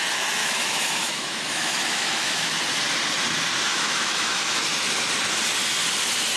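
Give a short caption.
Road traffic on a busy highway.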